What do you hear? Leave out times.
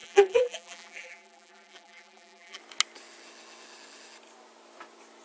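A man coughing and spluttering over a sink, choking on a mouthful of dry ground cinnamon, in two rough bouts.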